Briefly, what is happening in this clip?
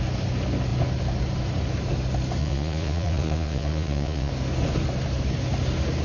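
Suzuki Carry 1.0's 1000 cc engine running steadily, heard inside the cab, over the steady hiss of heavy rain on the van.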